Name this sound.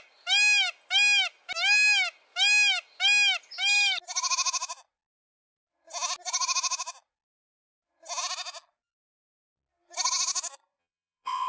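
sheep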